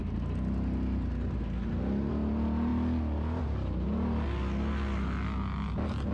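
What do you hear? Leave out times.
ATV engine running under throttle, its pitch rising and falling as it is revved.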